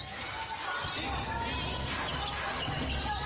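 A basketball being dribbled on a hardwood court, with players' and coaches' voices calling out in a large, almost empty hall, and short squeaky tones over a steady low background.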